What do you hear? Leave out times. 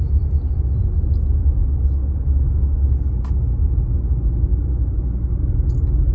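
Steady low rumble of a car's engine and tyres heard from inside the cabin while driving slowly along a street.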